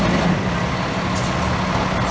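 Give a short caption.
Truck engines running at idle and low speed, a steady low rumble from a box truck and a UPS package truck.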